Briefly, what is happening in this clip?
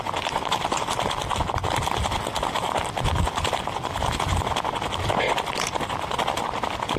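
Footsteps walking through dry grass and underbrush: a steady crunching and swishing of stems and leaves underfoot.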